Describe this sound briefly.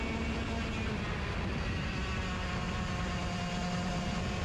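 Racing go-kart engine at full race pace, heard from on board, its revs rising and falling repeatedly as the kart accelerates and slows around the circuit.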